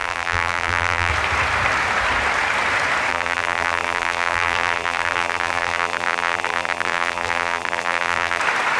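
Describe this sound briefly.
Concert hall audience applauding steadily.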